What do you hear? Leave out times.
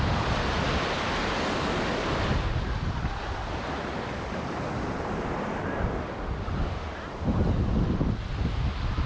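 Surf washing onto a beach, with wind buffeting the microphone in gusts that give a shifting low rumble.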